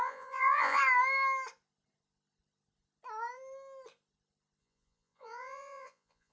Sound effects > Animals
Cat meow early evening.
A young female cat meowing to be let out early evening.
female, meowing, cat, meow, feline, purr, purring